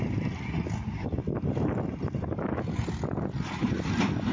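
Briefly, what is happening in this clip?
Diesel farm tractor engine running under load as it pulls a heavily loaded trolley over a dirt track.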